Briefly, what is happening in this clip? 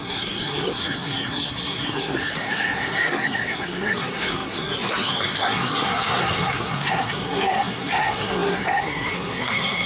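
Dawn chorus of many birds singing and calling at once: rapid high chirps and trills over lower, repeated calls.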